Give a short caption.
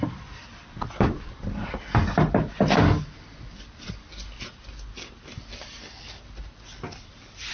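Hands handling and pressing soft yeast dough in a baking dish.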